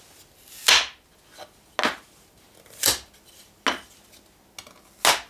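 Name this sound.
router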